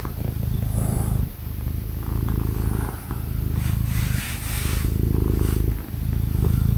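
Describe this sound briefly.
Black-and-white domestic cat purring close up.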